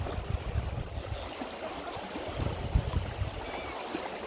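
The fast, shallow Russian River rushing over gravel around a wading angler: a steady wash of water noise. A low rumble eases off after the first second and a half.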